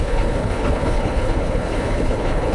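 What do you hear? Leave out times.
Steady, low background hum.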